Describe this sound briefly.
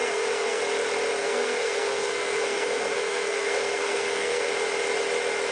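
Portable electric tire inflator running steadily, pumping air through its hose into a wheelbarrow tire's inner tube, with a steady hum over the pump noise.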